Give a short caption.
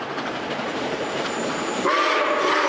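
Nickel Plate Road 765, a 2-8-4 Berkshire steam locomotive, approaches with its train and grows louder.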